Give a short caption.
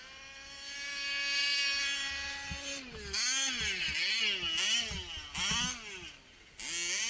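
Radio-controlled car's motor whining.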